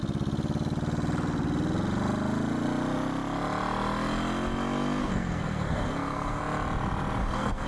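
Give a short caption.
1970 Honda CB350's parallel-twin engine running steadily at low speed.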